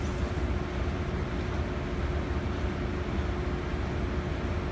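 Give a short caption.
Steady hum and hiss of the room's ventilation, with a constant mid-pitched tone under it. Now and then a faint scratch as a craft knife cuts through a paper stencil.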